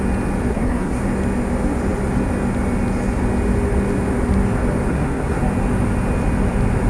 Mestni park, Maribor, Slovenia - corners for one minute
one minute for this corner: Mestni park, water pump
25 August 2012, 21:14